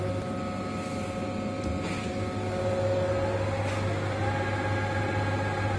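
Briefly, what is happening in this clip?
Reishauer RZ 362A gear grinding machine running with a steady low hum and a constant tone.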